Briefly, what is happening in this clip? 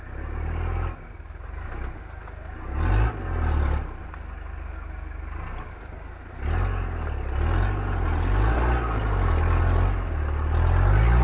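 Off-road vehicle's engine revving in bursts while crawling up a rocky obstacle.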